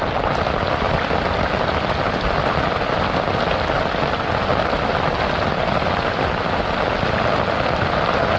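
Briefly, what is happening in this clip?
Steady rain falling on a river's surface, an even hiss of drops with no breaks or changes.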